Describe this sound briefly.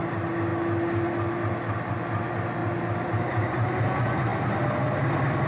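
Train running with a steady rumble.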